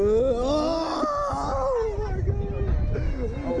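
A long drawn-out "whoa" yell from riders on a swinging amusement ride, rising and falling in pitch for about three seconds, over rumbling wind noise on the on-board microphone; a laugh breaks out at the very end.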